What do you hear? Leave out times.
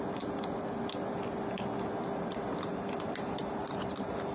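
A dog crunching and gnawing bones, making irregular sharp cracks.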